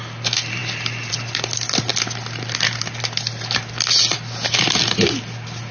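Foil Pokémon booster-pack wrapper crinkling and tearing in gloved hands as the pack is opened and the cards pulled out: a run of sharp crackles, loudest about four seconds in.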